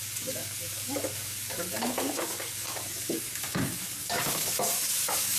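Wooden spatula stirring and scraping grated coconut, onion and turmeric around a hot nonstick wok, with short scrapes and knocks over a frying sizzle. The sizzle gets clearly louder about four seconds in, just after a sharp knock.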